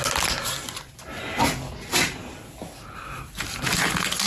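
Soft, sparse rustling and light taps of foil Pokémon booster packs being handled, getting busier near the end as a pack is picked up.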